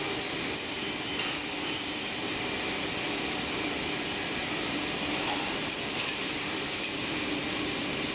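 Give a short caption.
Changfeng CF-DZ1625ATC1 CNC wood router cutting a circular ring from a wood panel: the spindle runs with a steady whine over a dense, even hiss of the bit cutting and the machine's extraction running, without pause.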